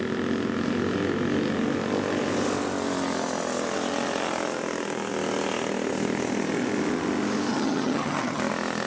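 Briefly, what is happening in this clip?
Several dirt-track racing go-kart engines running hard, their pitch climbing and falling again and again as the karts accelerate down the straights and lift for the turns.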